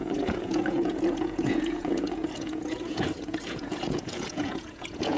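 Milky mix of oil and flood water pouring from a flooded lawn mower engine and splashing into a plastic bucket. A couple of sharp knocks come about two and a half and three and a half seconds in. The milky colour shows that water got into the engine oil.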